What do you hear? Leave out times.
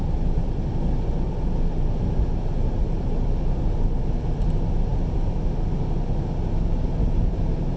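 Steady road and engine rumble inside a vehicle's cabin while driving at highway speed.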